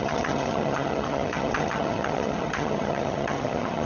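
Chalk writing on a blackboard: a run of sharp, irregular taps and clicks, about three or four a second, as the letters are formed.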